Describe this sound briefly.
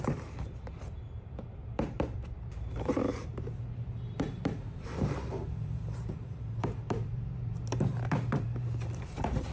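Hands handling a cardboard RC car box: a scatter of sharp taps and knocks of fingers on the cardboard, with a few brief sliding rustles, over a low steady hum.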